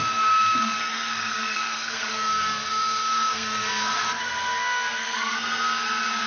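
Cordless stick vacuum cleaner running with a steady high whine over a low hum; the whine drops in pitch about three and a half seconds in and glides back up a second and a half later. Two light knocks near the start.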